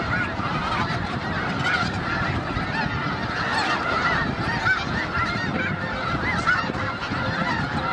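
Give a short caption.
A large flock of snow geese calling all at once: a dense, unbroken chorus of overlapping short, high honks.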